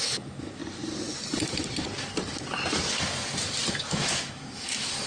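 Handling noise from a brass push-fit ball valve and PEX pipe: a brief rustle, then scattered light clicks and rubbing as hands grip and work the valve.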